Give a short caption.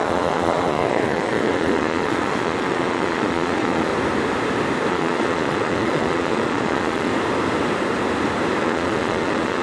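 Rocky river rushing over boulders in rapids: a steady, even roar of running water.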